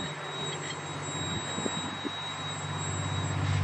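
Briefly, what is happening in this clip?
Diesel locomotive engine running with a low, steady hum that grows steadily louder as it draws closer.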